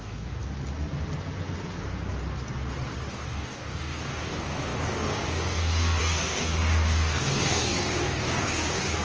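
Road traffic on a rain-wet city street: a steady low rumble. A vehicle passes about five and a half to seven and a half seconds in, its tyres hissing on the wet road as it swells and fades.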